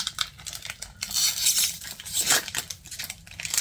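Foil booster pack wrapper of Pokémon cards crinkling and tearing as it is opened and handled, with many sharp crackles and stretches of hissy rustling.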